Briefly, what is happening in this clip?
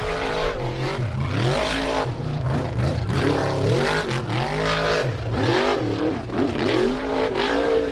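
Formula offroad buggy's racing engine revving hard in repeated throttle bursts.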